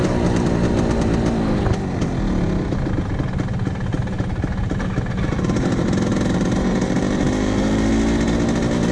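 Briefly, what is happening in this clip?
Vespa PX scooter's two-stroke engine running on the move, its pitch rising and falling as it speeds up and eases off.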